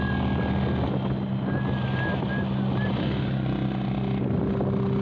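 Motorcycle engine running at a steady road speed, with wind and road noise from riding.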